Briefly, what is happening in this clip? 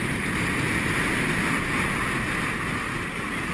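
Wind rushing over a camera mounted on the outside of a moving car, mixed with tyre and engine noise.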